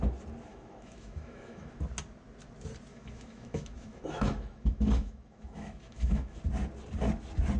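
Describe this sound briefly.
Irregular knocks, clicks and rubbing from tools and gear being handled, over an uneven low rumble.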